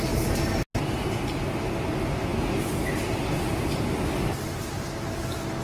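Steady noise of factory machinery running on a production floor. It cuts out completely for a moment about half a second in and runs a little quieter from about four seconds in.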